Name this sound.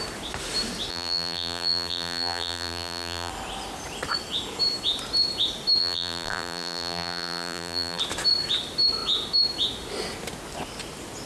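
songbird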